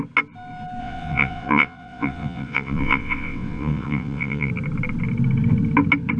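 Center-console fishing boat on open water: a steady low rumble with frequent short, sharp knocks, and a held steady tone lasting about two seconds starting about half a second in.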